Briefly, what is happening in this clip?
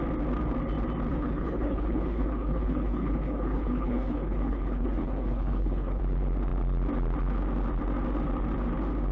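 Riding a motorbike through dense city scooter traffic: a loud, steady rumble of wind on the microphone and engines running.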